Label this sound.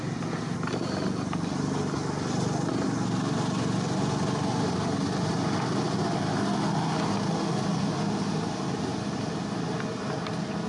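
vehicle engine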